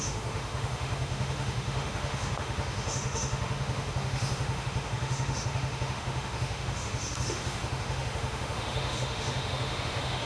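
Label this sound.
bird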